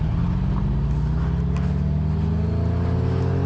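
Suzuki GSX-R sportbike engine pulling under steady acceleration, its note rising slowly and evenly in pitch.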